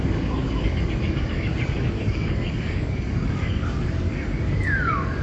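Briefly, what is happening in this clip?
Newborn macaque crying.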